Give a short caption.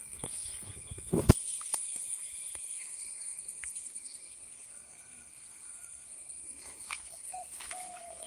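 Outdoor farm ambience.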